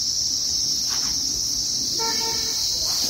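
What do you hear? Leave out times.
Steady, high-pitched chorus of insects singing.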